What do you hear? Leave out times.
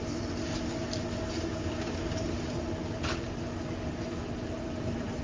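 Steady hum of food-trailer kitchen equipment.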